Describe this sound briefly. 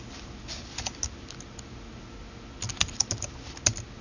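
Typing on a computer keyboard: a few scattered keystrokes.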